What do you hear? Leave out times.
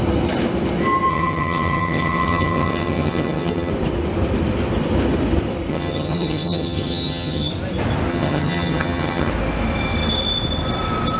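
Electric narrow-gauge light-rail railcars of the Roma–Giardinetti line running on street track with a steady rumble. The steel wheels squeal on the curves in high, held tones that shift in pitch, sometimes several tones at once.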